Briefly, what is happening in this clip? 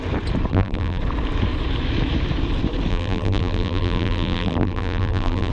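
Wind rushing over an action camera's microphone, with the rumble and rattle of a mountain bike ridden fast over a rough trail.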